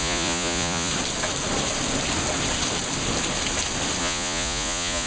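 Heavy rain falling steadily on pavement and into standing water, a dense, even patter of splashing drops.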